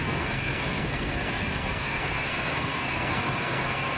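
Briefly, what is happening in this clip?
Airbus A321's twin jet engines running at taxi power as the airliner rolls close by: a steady whine over a low rumble.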